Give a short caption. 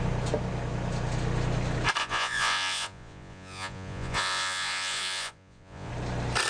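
Compact tractor engine running steadily.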